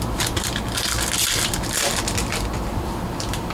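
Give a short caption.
Trading-card pack wrappers being torn open and crinkled by hand.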